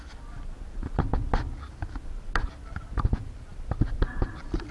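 Irregular knocks and clicks close to the microphone over a low rumble: handling bumps on a hand-held camera, the sharpest about two and a half seconds in.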